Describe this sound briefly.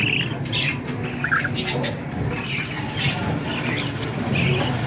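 Budgerigar chicks chirping in a quick, high, continuous chatter.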